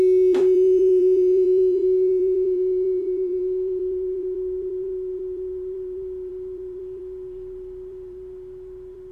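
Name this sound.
tuning fork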